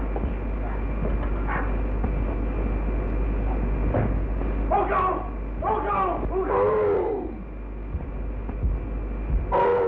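Steady hiss and low hum of an early sound-film soundtrack, with three wordless vocal cries or groans from about halfway through.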